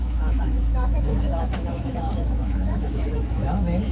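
Steady low rumble of a bus's engine and road noise heard from inside the passenger cabin, with voices over it.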